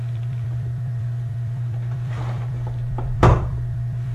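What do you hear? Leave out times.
Steady low hum.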